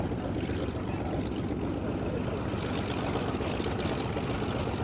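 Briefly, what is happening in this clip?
Grumman F8F Bearcat's Pratt & Whitney R-2800 radial engine running steadily at idle on the ground, its propeller turning.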